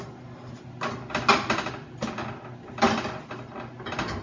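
Plastic spatula scraping and tapping against a nonstick frying pan as a cooked pancake is worked loose and lifted out: a few short scrapes and knocks, about a second apart.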